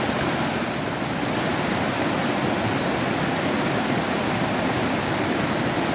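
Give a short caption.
Mountain creek rushing over small rock cascades, a steady, even rush of water.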